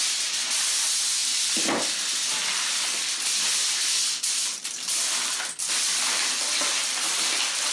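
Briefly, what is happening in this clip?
Aluminium foil crinkling and rustling as it is folded and pressed by hand around a joint of meat.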